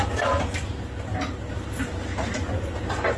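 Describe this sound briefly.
Aluminium cooking pots and lids clattering on a gas stove.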